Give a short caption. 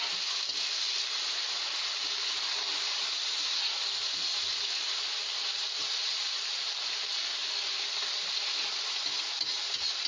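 Raw rice with cumin seeds and cloves frying in hot oil in a kadhai: a steady, even sizzle as the rice is roasted before the water goes in.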